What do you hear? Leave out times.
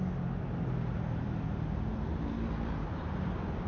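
Steady road traffic noise: a continuous low rumble of vehicles passing on a busy road below.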